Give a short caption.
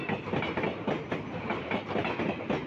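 An EMD WDP4D diesel locomotive, with its 16-cylinder two-stroke engine, passes close by.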